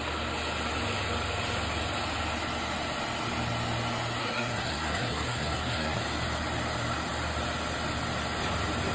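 Bench brake lathe switched on, its electric motor and spindle running steadily with the brake drum spinning on the arbor and the cutting bits not yet in contact. A steady low hum with an even mechanical whir over it.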